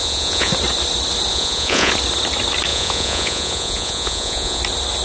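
Steady high chirring of crickets, with one short scuffing noise about one and a half seconds in and a couple of faint clicks.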